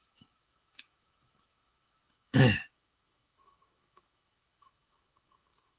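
A person clears their throat once, briefly, about two and a half seconds in. Around it, only faint light ticks of a pen moving on paper.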